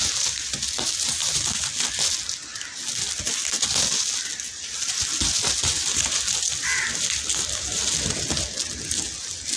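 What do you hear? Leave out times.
Woven plastic tarp crinkling and rustling under kittens' paws as they scramble and play on it, in faint irregular crackles.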